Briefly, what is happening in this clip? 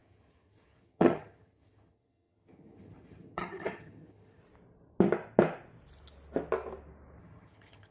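Metal bicycle crankset parts being picked up and set down on a wooden tabletop: about eight sharp clunks and clatters at uneven intervals, some single, some in quick pairs.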